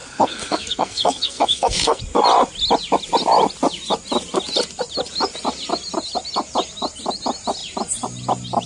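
A mother hen clucking rapidly and steadily, about five clucks a second, with her newly hatched chicks peeping in thin, high calls above.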